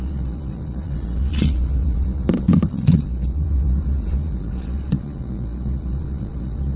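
Steady low electrical hum from the repair bench, with a few short knocks and clicks of handling between about one and a half and three seconds in.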